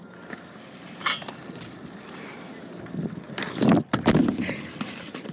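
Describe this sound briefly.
BMX bike riding on a skate park's concrete and ramps: tyre roll with sharp clicks and knocks from the bike.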